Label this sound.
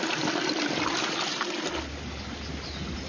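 stream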